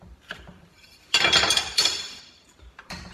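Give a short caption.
A cordless driver briefly spins out a head-cover bolt.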